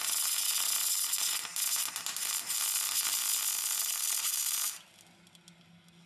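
MIG welder arc crackling and hissing steadily as a weld is run on a steel spreader plate, then stopping abruptly about five seconds in.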